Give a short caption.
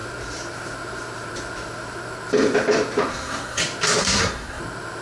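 Kitchen handling sounds.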